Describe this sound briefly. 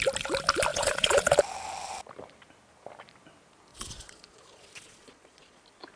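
Glass bottles of an orange drink opened with a few sharp clicks.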